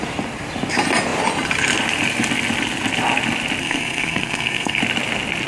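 A single light knock about a second in, then the faint steady hiss of a small steel pot of water simmering on a miniature stove around a foil-covered dish.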